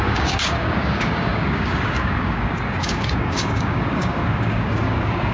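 Steady low rumble of outdoor background noise, with a few light clicks and taps.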